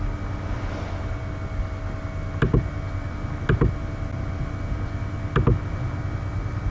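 Computer mouse clicked three times, each a quick double click, sharp and close to the microphone, over a steady low background hum.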